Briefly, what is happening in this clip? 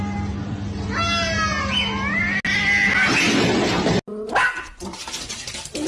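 Cats yowling at each other in long, wavering calls that slide up and down in pitch, over a low steady hum.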